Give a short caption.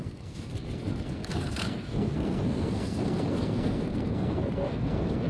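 Wind buffeting the camera's microphone on a moving open chairlift: a loud, steady low rush that dips briefly a few times.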